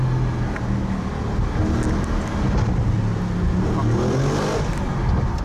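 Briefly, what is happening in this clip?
Audi RS7 Performance's twin-turbo 4.0 V8 heard from inside the cabin while driving through town, its pitch rising and falling as it accelerates, eases off and shifts. A few brief louder swells come and go, as other traffic passes close by.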